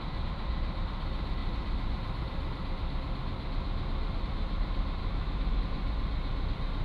Sec., Jianguo S. Rd., Da'an Dist. - Small park
Small park, Traffic Sound, Far from the construction site